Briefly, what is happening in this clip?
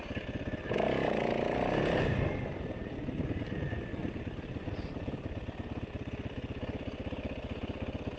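Off-road motorcycle engine running steadily.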